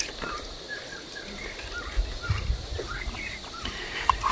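Hands splashing and groping among stones in shallow stream water, with a sharper splash or knock at the start and another pair near the end. Faint short high animal calls sound now and then throughout.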